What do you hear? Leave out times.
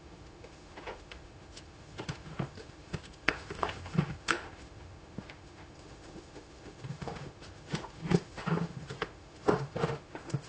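Irregular clicks, taps and metal knocks of a screwdriver and small metal parts as the bell ringer and other pieces are taken off a vintage crank telephone's metal base plate.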